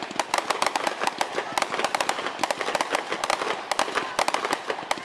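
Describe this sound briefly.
Aerial fireworks display.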